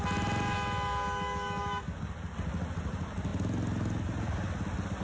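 A vehicle horn gives one long honk of nearly two seconds, starting just after the beginning, over the steady low rumble of engines in stopped traffic.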